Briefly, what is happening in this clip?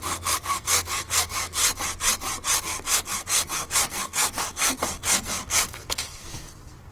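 Hand pruning saw cutting through a dead branch in quick, even strokes.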